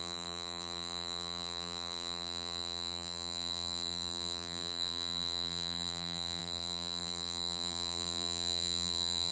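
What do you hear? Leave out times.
Plastic blown-film extrusion machine running: a steady machine drone with a constant high-pitched whine over a low hum.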